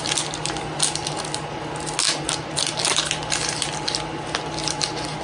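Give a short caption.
Foil Pokémon booster pack wrapper being torn open and crinkled by hand: a run of small crackles.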